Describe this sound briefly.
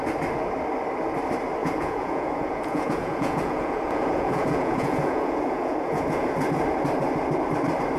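Train running steadily on rails.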